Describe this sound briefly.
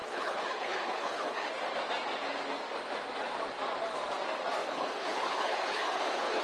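Busy city street traffic with buses stopping and passing, and a high squeal over it, such as bus brakes.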